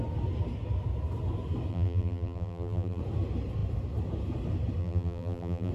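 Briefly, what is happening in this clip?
Taiwan Railway EMU3000 electric multiple unit pulling out and running past close by: its traction motors give a rising whine as it accelerates over a heavy rumble and clatter of wheels on rail.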